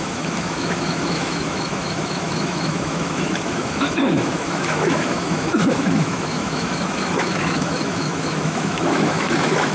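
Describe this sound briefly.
Steady sloshing of pond water as men wade and drag a seine net through it.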